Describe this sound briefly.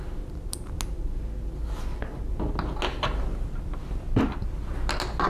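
Small plastic LEGO pieces handled and fitted, giving a scattering of light clicks and taps.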